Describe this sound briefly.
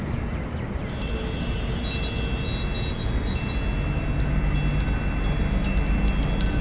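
Metal wind chime tinkling.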